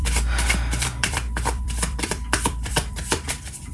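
A deck of tarot cards being shuffled by hand: a quick, irregular run of card snaps and slides.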